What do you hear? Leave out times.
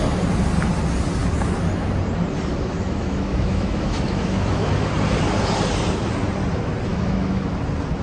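City street traffic: a steady low rumble of vehicles.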